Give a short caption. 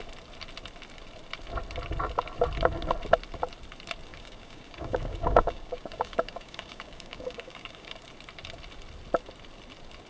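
Muffled underwater sound picked up through a camera housing: water moving and gurgling, with scattered sharp clicks and knocks.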